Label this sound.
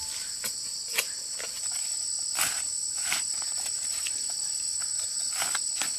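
insects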